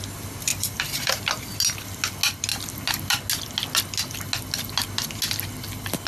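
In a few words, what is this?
egg beating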